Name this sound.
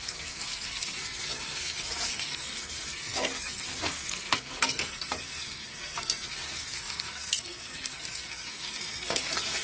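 frying food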